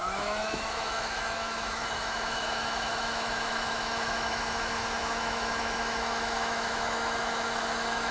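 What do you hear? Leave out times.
Handheld electric heat gun switched on.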